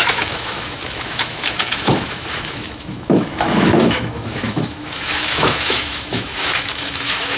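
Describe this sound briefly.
Hissing and rustling of quicklime and plastic sheeting being spread.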